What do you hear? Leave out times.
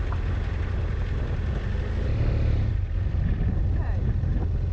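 Wind buffeting the microphone over the running BMW F800GS parallel-twin motorcycle engine as the bike rolls slowly on a gravel track.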